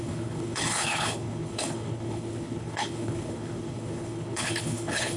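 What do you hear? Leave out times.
A metal slotted spatula scraping and clinking against a frying pan as flatbreads are pressed and turned.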